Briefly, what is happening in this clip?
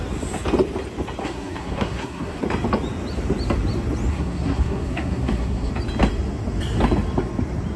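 Izuhakone Railway Daiyuzan Line electric train running on the track, a steady low rumble with the wheels clicking over rail joints.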